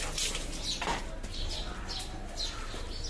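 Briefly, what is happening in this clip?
Wet Rottweiler panting while being rubbed down during a bath, with scattered knocks and rustles.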